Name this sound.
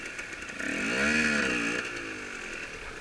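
motorcycle engine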